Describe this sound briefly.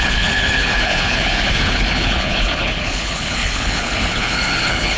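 Electric go-kart's motor whining from the driver's seat, rising in pitch as it speeds up and falling as it slows for the corners, several times over, with a steady low rumble of wind and tyres underneath.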